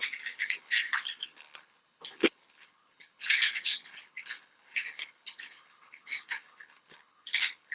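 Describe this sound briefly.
Paper and cotton net rustling in short bursts as a lace pattern is handled and pinned under net stretched in an embroidery hoop.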